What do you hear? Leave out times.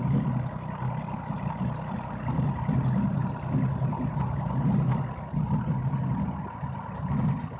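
Single-engine light airplane's piston engine and propeller running while taxiing, with wind buffeting the wing-mounted microphone.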